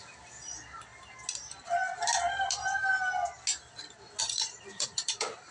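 A rooster crowing once, one long call lasting nearly two seconds. Then a quick run of sharp metal clinks as a ladle knocks against a cooking pot.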